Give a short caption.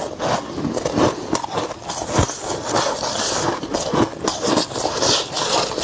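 Soft freezer frost crunching as it is bitten and chewed.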